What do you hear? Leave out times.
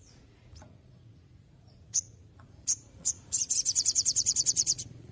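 Male olive-backed sunbird (sogon) calling: a few single sharp, high chirps.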